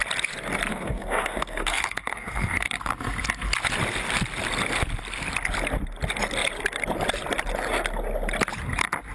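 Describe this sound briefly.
Whitewater rapids rushing around a kayak, with paddle strokes and waves splashing over the boat, close to the microphone.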